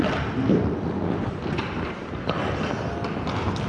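Ice hockey play: skate blades scraping across the ice under a steady wash of rink noise, with several sharp clacks of sticks and pucks scattered through it.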